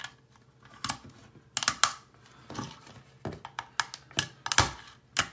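Irregular clicks and knocks of 3D-printed plastic as a print-in-place ball bearing is thumbed into the hub of a 3D-printed wheel, seating with a snug press fit. The loudest knock comes about four and a half seconds in.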